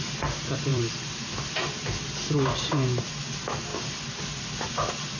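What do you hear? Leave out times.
Food sizzling as it is stir-fried in a hot pan.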